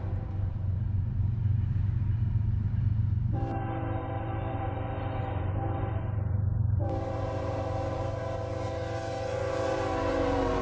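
Diesel freight locomotive's air horn sounding several notes at once over the steady low rumble of the locomotive: one blast ends right at the start, then two long blasts of three to four seconds each follow almost back to back.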